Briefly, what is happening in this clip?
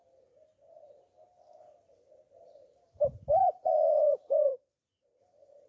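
Spotted dove cooing.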